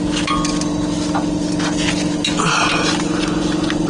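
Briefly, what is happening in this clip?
A steady low hum with scattered light clicks and small knocks of an impact wrench and its socket extension being fitted onto a rusted exhaust manifold bolt.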